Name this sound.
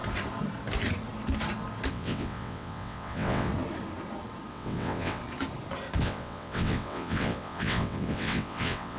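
handling noise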